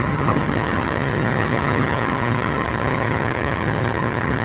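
Engine of a new Sany tractor head running steadily close by.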